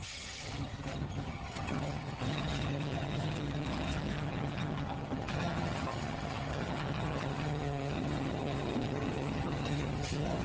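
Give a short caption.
Peterbilt 520 garbage truck with a McNeilus ZR body working at the curb: the engine runs under hydraulic load as carts are tipped and the packer cycles, with repeated clanks and knocks of metal and bins.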